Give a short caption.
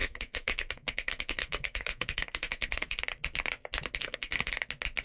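Fast typing on KiiBoom Topaz linear switches in a stock Rainy75 keyboard with a polycarbonate plate and double-shot ABS Cherry-profile keycaps: a dense run of keystroke clacks.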